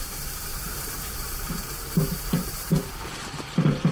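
Food sizzling faintly on a hot round steel griddle plate as meat and sausages are turned with tongs. A few short, louder low sounds come in a cluster from about halfway through to near the end.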